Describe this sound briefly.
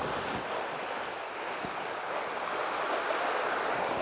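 Sea waves washing steadily against a rocky shore, with wind rumbling on the microphone.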